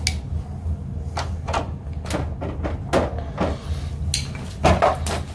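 Irregular light clicks and clacks of plastic and small metal parts being handled: the plastic bracket of a refrigerator evaporator fan motor and its small metal retaining clips being fitted. There are about a dozen sharp clicks spread through, the loudest near the end.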